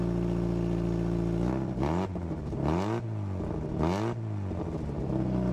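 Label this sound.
car engine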